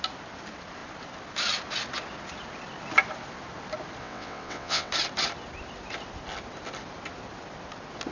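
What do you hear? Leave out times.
Pressure-treated pine timbers being handled and fitted: a few short wood-on-wood scrapes and a couple of sharp knocks.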